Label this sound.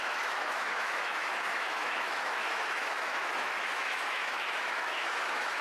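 applause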